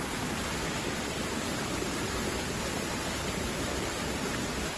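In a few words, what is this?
waterfall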